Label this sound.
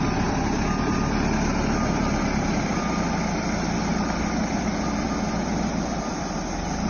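backhoe loader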